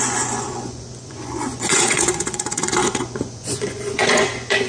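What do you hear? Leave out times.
Fidget spinners whirring on a plastic tabletop, with many sharp clacks as they knock into each other and the table.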